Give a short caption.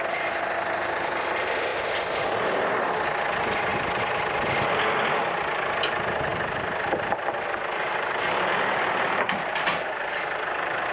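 Ford Ranger pickup's engine running steadily, a dense mechanical noise with a few sharp knocks scattered through.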